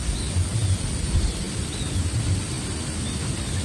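Rural outdoor ambience: a low, uneven rumble on the microphone, several faint short bird chirps, and a steady high-pitched drone.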